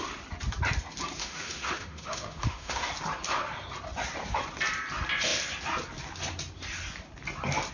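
Two dogs play-fighting: short, irregular dog noises over scuffling and sharp clicks of claws on brick pavers.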